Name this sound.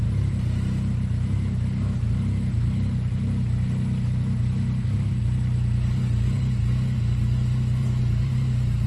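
motorcycle engine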